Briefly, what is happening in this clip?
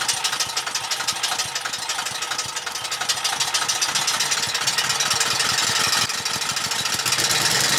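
Predator 212cc single-cylinder engine on a chipper shredder running rough and uneven at low speed.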